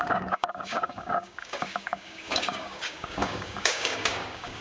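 Scattered metal clinks and clanks as the steel parts and housing of a rice huller are handled.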